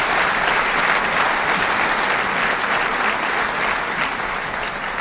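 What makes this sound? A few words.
applause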